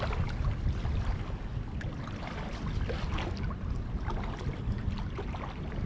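Wind rumbling on the microphone over light splashing and sloshing of water as a cast net is hauled in through shallow river water.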